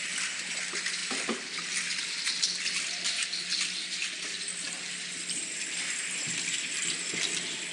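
Aztec dancers' ankle rattles shaken with their steps: a dense, continuous rustling hiss of many small clicks. A few dull thumps come through, one about one and a half seconds in and more near the end.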